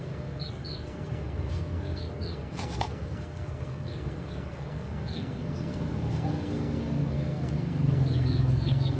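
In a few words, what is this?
birds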